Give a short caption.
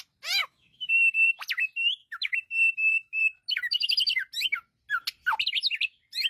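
Caged samyong songbird singing loudly and almost without pause: a fast, varied medley of whistles, chirps, rasps and mimicked calls.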